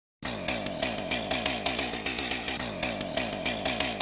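Chainsaw running hard, starting abruptly about half a second in after a moment of silence: a loud, steady buzz with a fast, even rattle.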